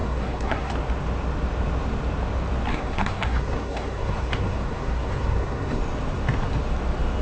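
Computer keyboard keys clicking a few at a time, with a quick run of several keystrokes about three seconds in, over a steady low hum.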